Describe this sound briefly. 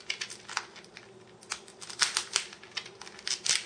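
Kitchen shears snipping through raw lobster tail shells: repeated crisp crunching cuts in irregular clusters, the shell cracking with each snip.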